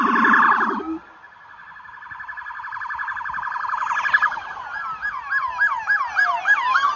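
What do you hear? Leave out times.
Police cruiser sirens in a passing convoy, several overlapping, switching between slow rising-and-falling wails and fast yelps.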